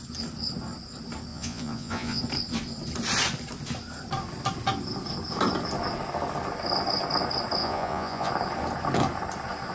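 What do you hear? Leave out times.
Insects chirping in short, repeated high trills, with intermittent clicks, knocks and a stretch of hissing noise from handling or work nearby over them.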